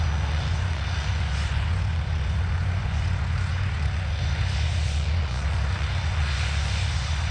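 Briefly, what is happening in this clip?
Aircraft engine running steadily: a loud, even, deep rumble with hiss above it, neither rising nor falling.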